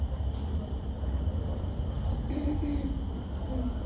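Room tone in a lecture room: a steady low rumble with a thin, faint high whine, and a faint, brief voice-like sound about two and a half seconds in.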